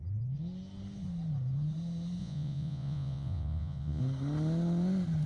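Rally car engine revving up and down hard as the car approaches on a dirt road and slides past close by. Its pitch climbs and falls several times, with a deep drop about three and a half seconds in before it pulls up again. The tyres throw gravel and dirt, heard as a hiss under the engine.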